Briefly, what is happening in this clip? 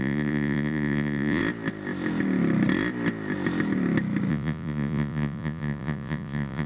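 Yamaha RX100's 98 cc air-cooled two-stroke single-cylinder engine running.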